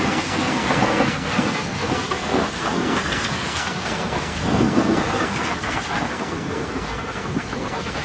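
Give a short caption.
Pressure washer's high-pressure water jet spraying over a truck's diesel engine and front suspension: a steady hiss of spray on metal that swells and fades as the lance moves.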